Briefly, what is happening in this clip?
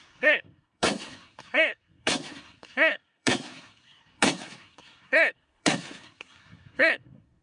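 An AR-15 rifle fires about nine aimed shots at a slow, steady pace.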